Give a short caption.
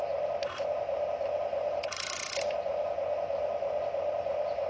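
Electric motors and gearboxes of a Huina remote-control toy excavator whirring as it swings and works its boom and bucket. The whine stops and restarts many times, with brief gritty bursts now and then.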